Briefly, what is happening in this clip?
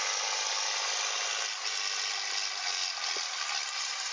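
John Deere 4440's turbocharged six-cylinder diesel running hard as the tractor pulls a weight-transfer sled, its pitch sinking slowly through the run as the sled load builds and the engine lugs down.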